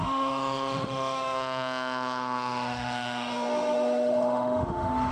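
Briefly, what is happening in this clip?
The engine of a large radio-controlled model airplane droning steadily in flight.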